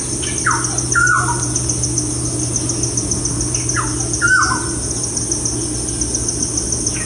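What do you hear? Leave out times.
Small birds chirping.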